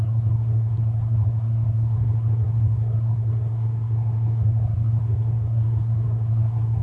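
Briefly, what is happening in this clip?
A ship's engine running steadily, a loud, unchanging low hum.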